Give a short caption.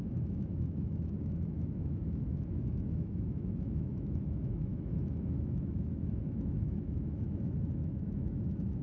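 Boeing 737-800 cabin noise: the steady, deep rumble of its CFM56 jet engines and the airflow, heard from inside the cabin.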